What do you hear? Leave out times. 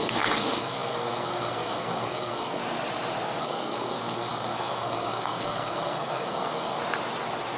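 Steady, high-pitched chorus of insects.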